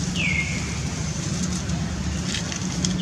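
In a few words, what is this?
bird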